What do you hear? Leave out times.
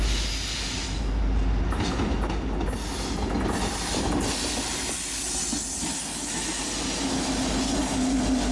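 A Norfolk Southern freight train rolling past with its diesel locomotives and a string of empty flatcars, the wheels clattering on the rails.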